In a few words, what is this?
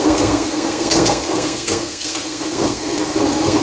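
running water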